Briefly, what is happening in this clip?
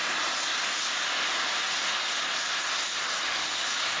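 Steam locomotive 60019 Bittern, an LNER A4 Pacific, standing with its safety valves blowing off: a loud, steady roar of steam, the sign of a boiler at full pressure.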